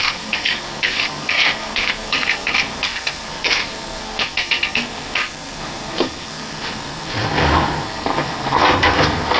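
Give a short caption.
Thin plastic bag crinkling and a plastic mixing bowl clicking as beaten egg and milk is poured from the bowl into the bag.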